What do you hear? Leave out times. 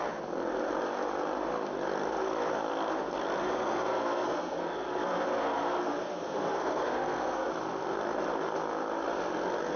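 Motorcycles revving as they circle inside a steel-mesh globe of death.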